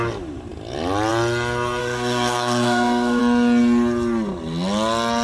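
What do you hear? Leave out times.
Engine and propeller of a large radio-controlled aerobatic airplane, a GP76 engine turning a 24x9 Falcon prop.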